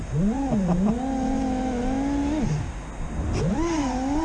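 FPV freestyle quadcopter's brushless motors (T-Motor Velox 2207 1950kv) and propellers whining, the pitch rising and falling with the throttle. The throttle is chopped about two and a half seconds in, so the whine drops away, then it is punched back up about a second later.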